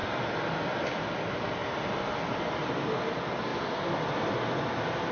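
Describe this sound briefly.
Radio-controlled model trucks running, a steady mechanical drone with faint steady tones, over the constant din and chatter of a crowded hall.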